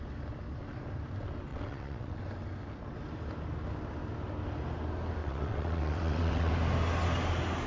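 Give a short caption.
Steady low rumble of riding noise picked up by a camera on a bicycle grinding slowly up a steep climb.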